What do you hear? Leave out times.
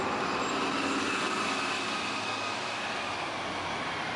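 City transit buses pulling through an intersection and driving away, a steady rush of engine and road noise. Over it runs a whine that slowly rises and falls in pitch, the sound of the Orion VII hybrid's BAE Systems HybriDrive electric drive.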